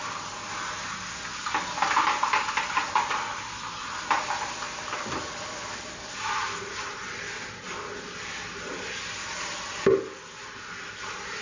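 Kitchen faucet running steadily into the sink while the plastic dirty-water tank parts of a Hoover FloorMate Edge floor cleaner are rinsed under it. Plastic parts clatter and knock against the sink now and then, with one sharp knock about three-quarters of the way through.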